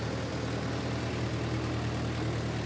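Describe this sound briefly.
Mahindra Yuvo 575 DI tractor's four-cylinder diesel engine running steadily as the tractor works through a flooded paddy field, with muddy water churning around the wheels.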